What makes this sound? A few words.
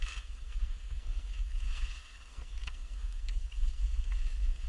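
skiing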